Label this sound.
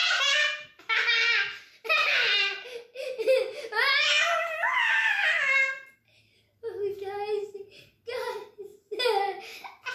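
child laughter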